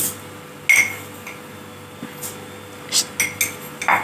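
Glass clinks and taps as sugar is spooned into the portable blender bottle's glass jar: one sharp, briefly ringing clink about a second in, then a run of lighter taps and clicks near the end. The blender motor is not running.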